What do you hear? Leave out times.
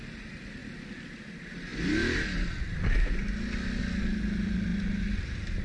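ATV engine running on a trail, its pitch rising and falling as the throttle is worked.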